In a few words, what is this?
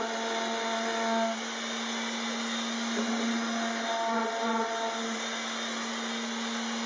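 palm sander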